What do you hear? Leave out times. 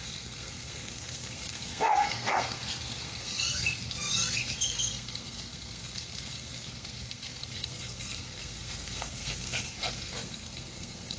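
A dog barking.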